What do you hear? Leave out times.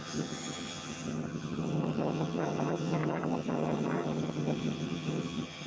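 Fire engines' diesel engines running steadily.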